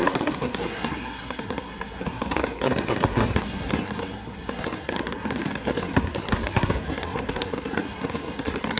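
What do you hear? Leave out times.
Fireworks display: a dense, continuous barrage of many rapid, overlapping bangs.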